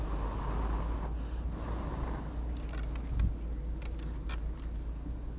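Low rumble of wind buffeting the microphone, with rustling and then a run of sharp clicks and scrapes in the second half, and one thump about three seconds in.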